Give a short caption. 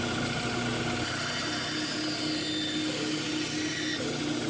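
Powermatic 14-inch bandsaw running steadily while a board is fed through the blade on the miter gauge, making a 90-degree crosscut.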